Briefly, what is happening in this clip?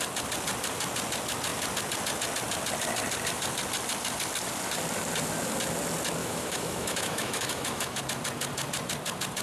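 Lawn sprinkler spraying water with a rapid, steady ticking.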